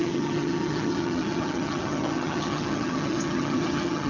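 Steady roar of a gas burner under a large iron kadhai of samosas deep-frying in oil, with a fainter hiss of frying and a few small pops.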